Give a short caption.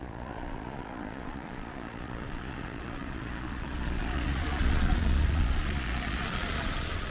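Road traffic on a busy city road, cars passing one after another.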